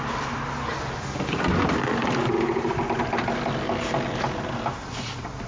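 Tailgate of a Mercedes R350 CDI being opened. The latch releases with a thump, then there is a run of regular clicks, about three a second, and a brief hum as the tailgate rises. The clicks stop about a second before the end.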